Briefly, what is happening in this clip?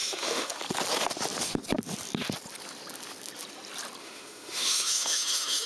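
Fly reel drag buzzing as a hooked false albacore pulls line off the reel, in two runs.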